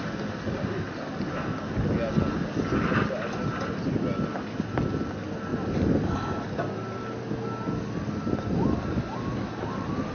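Construction-vehicle backup alarm beeping steadily, about two to three beeps a second, stopping about seven seconds in, under the chatter of a crowd of people walking across the site. A few rising whines follow near the end.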